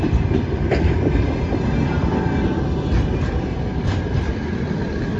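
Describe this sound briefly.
Russian Railways passenger coaches rolling past at speed, a steady rumble of wheels on rail, with a few sharp clicks as the wheels cross rail joints and a faint wheel squeal.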